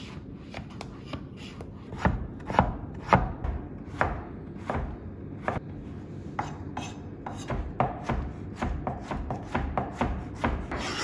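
Knife chopping raw potato on a wooden cutting board: sharp cuts, spaced irregularly at first, then a quicker run of about four a second, with a brief scraping rush near the end.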